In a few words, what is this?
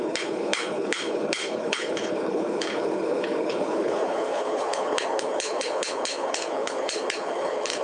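hammer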